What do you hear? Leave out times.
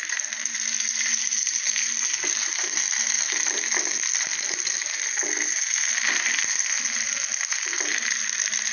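Whole marinated chicken frying in shallow oil in a nonstick pan: the oil sizzles steadily with fine crackles as the last of the moisture cooks off.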